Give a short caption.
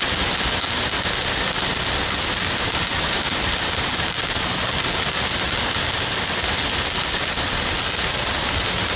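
Marinated meat sizzling over hot charcoal in a wire grill basket.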